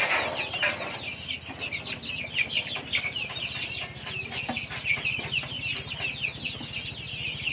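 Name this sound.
guinea fowl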